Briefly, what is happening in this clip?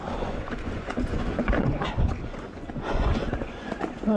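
Electric mountain bike rolling downhill on a rough forest singletrack: tyre noise on dirt and leaves with frequent knocks and rattles from the bike, and wind buffeting the camera microphone.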